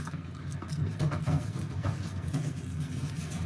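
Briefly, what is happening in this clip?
A puppy eating soft wet dog food from a stainless steel bowl: rapid irregular licking, chewing and small clicks of its mouth against the metal, over a low steady hum.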